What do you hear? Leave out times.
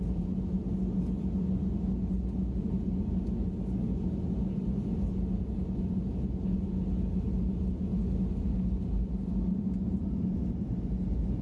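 Jet engine and airframe noise of an Airbus A320 heard inside the cabin as it moves along the runway for takeoff: a steady loud rumble.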